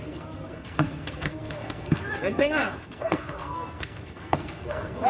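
Men shouting short calls across a small-sided football game, the loudest yell rising and falling in pitch near the end, with a few sharp thuds of the ball being kicked.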